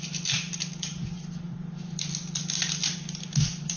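3D-printed plastic support material cracking and snapping as it is pulled off a printed part by hand: irregular clusters of sharp crackling clicks, with the loudest snaps about half a second in and again near the end.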